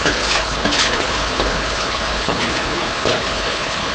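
Low, steady sizzle from a pot of pork and noodles cooking on the stove. A few faint taps and rustles sound as handfuls of noodles are pushed off a metal baking sheet into the pot.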